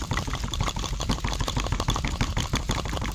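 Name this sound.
toy concrete mixer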